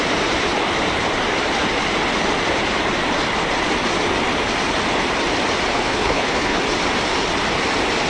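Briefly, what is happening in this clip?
Vernal Fall and the Merced River's rapids cascading over granite boulders: a steady, unbroken rush of water.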